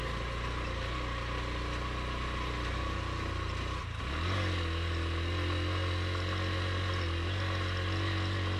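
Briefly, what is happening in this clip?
Honda Livo's single-cylinder motorcycle engine running under load as the bike climbs a rough hill road.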